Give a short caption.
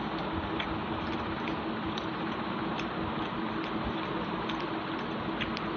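Eating by hand: faint chewing and mouth clicks.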